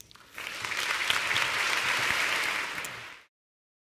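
Audience applauding, starting about half a second in and cut off abruptly near the end.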